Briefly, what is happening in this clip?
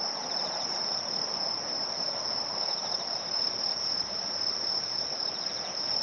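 A steady chorus of autumn crickets, a continuous high-pitched trilling that never breaks, over soft background noise.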